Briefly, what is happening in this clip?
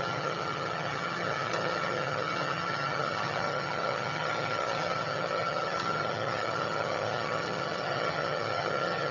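Surface grinder's spindle motor and grinding wheel running with a steady hum.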